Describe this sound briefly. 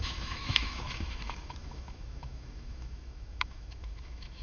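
Siamese kittens at play: soft scuffling of paws on a felt carpet, with a few light, sharp clicks and taps.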